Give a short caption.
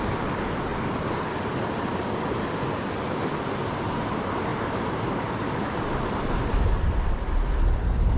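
River water rushing steadily over a shallow riffle.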